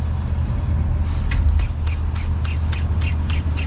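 Spinning reel's drag clicking in a fast, even run of about six or seven clicks a second, starting about a second in, as a hooked fish pulls line off against the drag.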